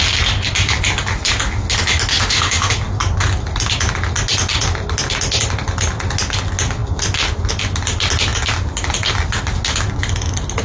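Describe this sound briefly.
Aerosol spray paint can being shaken to mix the paint, its mixing ball rattling rapidly inside.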